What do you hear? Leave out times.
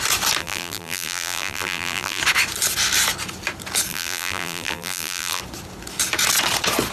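Paper pages being torn by hand out of an old hardcover book at the spine.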